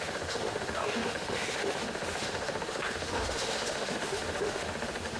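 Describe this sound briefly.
Steady whirring buzz of a camera lens's vibration-reduction (image stabiliser) mechanism, picked up by the camera's own microphone. Over it come scattered light taps and scrabbles of kittens' paws as they play.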